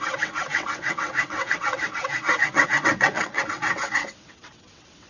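Hacksaw cutting through a metal pipe with rapid, even back-and-forth strokes that stop suddenly about four seconds in.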